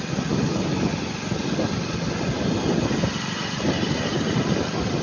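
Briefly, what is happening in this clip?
Motorcycle riding along a road heard from the rider's seat: the engine running steadily under a loud, even rush of wind on the microphone.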